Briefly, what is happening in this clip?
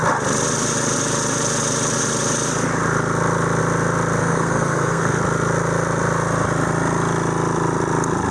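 DR Trimmer Mower 6.75 Premier's engine running steadily on a test run with a newly fitted V-belt.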